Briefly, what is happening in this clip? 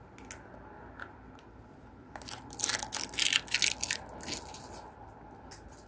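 Clear plastic peel-off protective film on a Topps Finest chrome card crackling and crinkling as it is peeled away and handled: a few light ticks.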